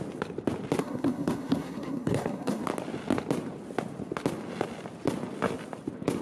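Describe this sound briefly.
Celtic Fireworks 'Spiders Web' 25 mm firework cake firing.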